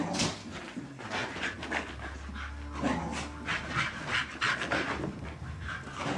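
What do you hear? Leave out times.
Shetland sheepdog panting hard while charging about, with short barks and frequent sharp knocks from its scrambling.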